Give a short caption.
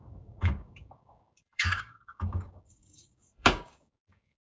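Wire whisk beating okonomiyaki batter in a glass bowl.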